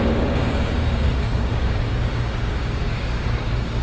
一品公園, Hsinchu City - Birds call
in the park, Birds call, Binaural recordings, Sony PCM D100+ Soundman OKM II
East District, Hsinchu City, Taiwan, 21 September 2017